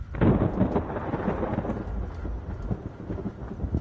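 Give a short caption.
Thunder in a thunderstorm with steady rain.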